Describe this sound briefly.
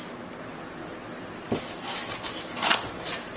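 A cardboard vinyl-record mailer being handled and opened and the shrink-wrapped LP slid out: scattered crinkles, taps and cardboard scrapes over a steady low hum.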